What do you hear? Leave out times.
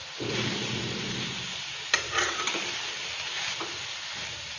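Boiled sweet corn kernels sizzling in a hot steel kadhai while a metal spatula stirs them, the leftover water cooking off. A sharp clink or scrape of the spatula against the pan now and then.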